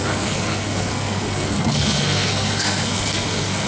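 Banana fritter dough balls deep-frying in hot oil in a wok: a steady sizzle that swells suddenly about two seconds in as another ball of dough goes into the oil.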